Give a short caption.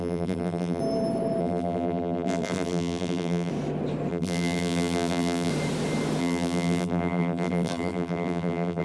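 A 2016 Gillig Advantage low-floor diesel bus with a Cummins ISL9 engine is heard from on board.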